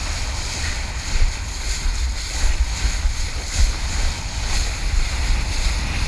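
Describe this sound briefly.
Wind buffeting an action camera's microphone in gusts, with a kiteboard skimming over choppy water and the hiss of its spray underneath.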